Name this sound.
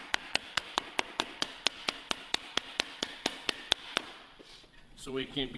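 slapper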